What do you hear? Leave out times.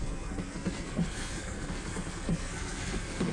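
Car driving slowly through floodwater in heavy rain, heard from inside the cabin: a steady low engine and road rumble under the hiss of rain and water on the car.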